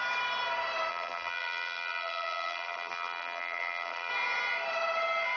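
Two-tone fire-engine siren of a model fire truck, switching back and forth between two pitches.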